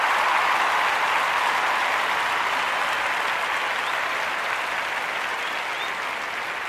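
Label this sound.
crowd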